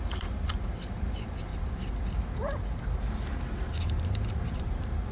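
Calico kitten eating dry kibble: small crunching ticks and two sharp clicks, one about half a second in and one near the end, over a steady low rumble. A faint short high call about halfway through.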